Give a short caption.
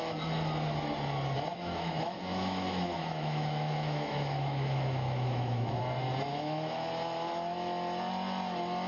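A VW Fusca (Beetle) race car's air-cooled flat-four engine at racing speed, heard from inside the cabin. Its note climbs as the car accelerates and drops sharply at each gear change, several times over.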